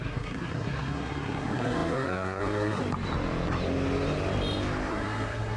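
A motor vehicle engine running and revving up, its pitch rising about one and a half seconds in, with two sharp clicks shortly after.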